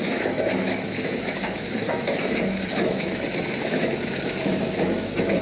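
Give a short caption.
Crawler bulldozer at work: a diesel engine running under a dense metallic clatter and grinding from its steel tracks.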